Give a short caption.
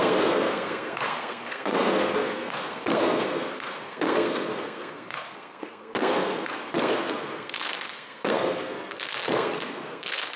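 A 36-shot 1-inch fireworks cake firing.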